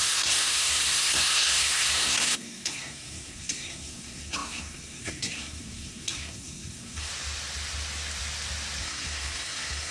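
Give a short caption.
Pork intestine stir-frying in hot oil in a metal wok: a metal spatula scrapes and clacks against the wok over sizzling.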